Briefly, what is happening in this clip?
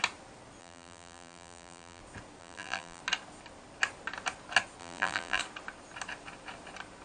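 Pliers and a small spanner clicking and tapping on the brass nut of an antenna connector being tightened into a plastic remote-controller case.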